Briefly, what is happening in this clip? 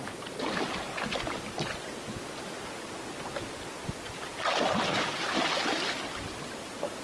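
Hooked fish thrashing and splashing at the water surface beside the boat, in several bouts.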